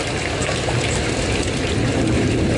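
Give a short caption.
Heavy rain falling steadily on a tile roof.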